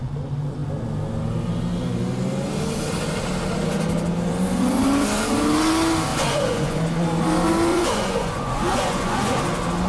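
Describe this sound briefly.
Toyota JZX-series 1JZ turbocharged straight-six heard from inside the cabin, revving up and dropping back again and again as the car drifts.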